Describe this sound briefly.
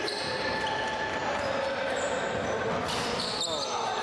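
Basketball bouncing on a hardwood gym floor during play, with players' voices calling and talking throughout, echoing in the hall.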